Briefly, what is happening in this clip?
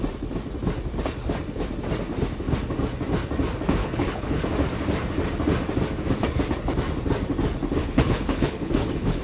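A train rolling on rails, with a steady low rumble and a rapid, irregular clatter of wheels clicking over the track.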